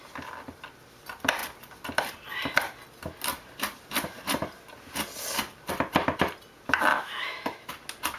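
A chef's knife chopping pecans on a wooden cutting board: an irregular run of sharp knocks, several a second, starting about a second in.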